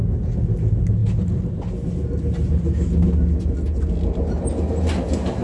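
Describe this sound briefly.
Running noise of the VIA Rail Canadian passenger train heard from inside a car: a steady low rumble of wheels on the rails.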